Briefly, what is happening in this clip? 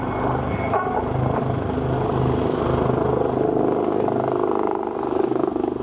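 Westland Wildcat (AW159) helicopters in display flight: steady rotor and turboshaft engine noise.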